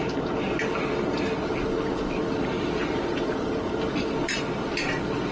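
A metal fork clinks lightly against a dish about four times as food is picked up, over a steady background hum.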